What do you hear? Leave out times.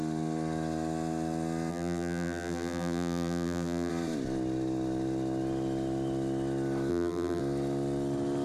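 Pit bike's single-cylinder engine running under way.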